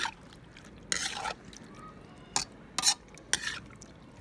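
Steel ladle scraping and clanking against a large metal karahi while raw chicken and tomato pieces are stirred and mixed: about five separate scrapes, the one about half a second in lasting longer.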